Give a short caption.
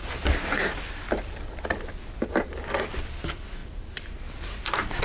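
A cardboard box being opened by hand: a hobby knife slitting the packing tape, and the cardboard sleeve scraping and rustling as it is worked loose and lifted off.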